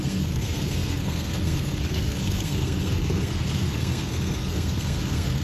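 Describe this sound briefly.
A car driving through heavy rain, heard from inside the cabin: rain on the windshield and roof over the steady low rumble of engine and road.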